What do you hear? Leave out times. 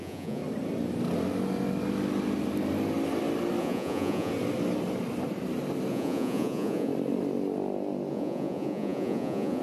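Honda ADV 160 scooter's single-cylinder engine pulling away and accelerating through traffic.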